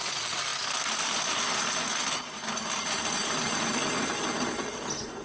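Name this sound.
mitre saw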